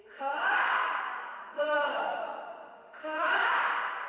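A woman's voice, drawn out in three long phrases whose pitch glides up and then falls away, as when letter sounds or a rhyme are chanted aloud for young children.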